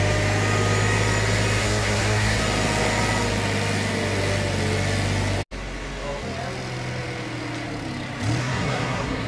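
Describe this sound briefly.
Diesel engine of a Kramer Allrad 1245 compact telehandler running and revving up and down as the machine drives and works.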